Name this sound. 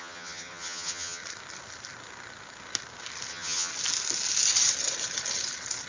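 jewelry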